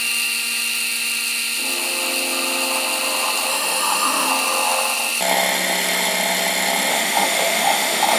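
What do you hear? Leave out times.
Bench drill-mill running an end mill through a steel tube: a steady machine whine with cutting noise. The tone jumps abruptly several times.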